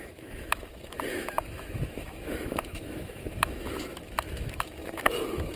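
Mountain bike rolling over snow and loose gravel: tyres crunching, with sharp clicks and rattles from the bike and stones about every second.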